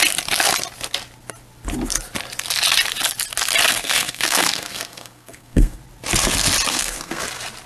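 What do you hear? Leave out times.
Foil wrapper of a Topps Chrome Mini trading-card pack being torn open and crinkled by hand. The sound comes in several separate rustling stretches.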